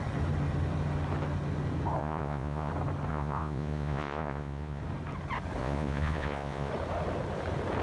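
Motorboat engine running steadily at high cruising speed, a low hum under the rush of wind on the microphone and water along the hull, with a few brief gusts or knocks.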